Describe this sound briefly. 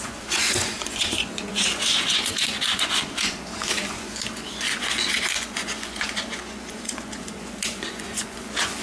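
Ultra-thin plastic opening card scraping along the edge of a phone's glass back cover as it works through the adhesive.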